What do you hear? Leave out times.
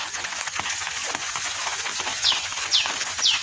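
Steady rain falling on floodwater.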